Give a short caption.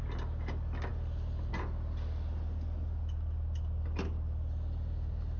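Cargo straps being worked and tightened on a flatbed trailer: irregular clusters of ratcheting clicks and metal clinks, over a steady low hum.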